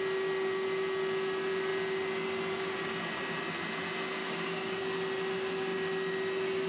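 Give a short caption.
Hoover SteamVac Widepath carpet cleaner running steadily, its motor giving a constant whine at one pitch over a rushing suction noise.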